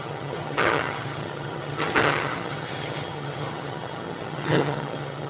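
Three short knocks or bangs off-camera, about a second and a half apart, over a steady background hum.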